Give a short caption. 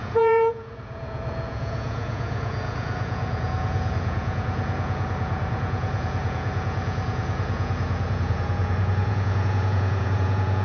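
Diesel train noise from a GM 071 class locomotive's two-stroke V12 engine running.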